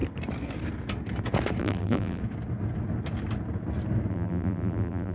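Metal tape measure being handled against sheet-metal ductwork, giving several sharp clicks and rattles over a steady low hum.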